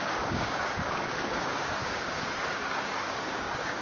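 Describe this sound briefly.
Steady rushing noise of wind on the microphone and skis sliding over packed snow, from a camera carried downhill on a ski run.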